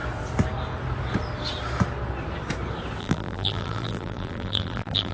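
Small birds chirping in short high calls over a steady low background hum, with soft knocks repeating about every two-thirds of a second through the first half.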